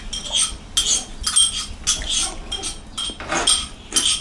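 Knife slicing bacon on a plastic cutting board: a quick, steady run of short cutting strokes, about three a second.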